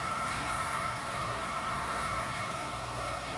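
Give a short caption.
Electric hair clippers buzzing steadily as they shave hair from a head.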